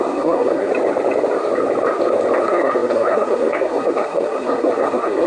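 Steady soft crackling rustle of cat fur brushing against the phone's microphone as it is held pressed into the fur.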